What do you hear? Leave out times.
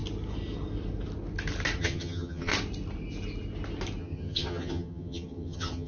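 Eating by hand: fingers squishing rice and fish curry on a plate, papad crackling as it is broken, and chewing, heard as scattered small crackles and clicks.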